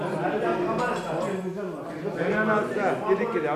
Karaot Village, Torbali İzmir / Turkey - Karaot Village, Torbalı İzmir / Turkey
the coffee shop / kahvehane in a small village, the men are chatting and enjoying their tea
Izmir Province, Turkey, 8 February 2011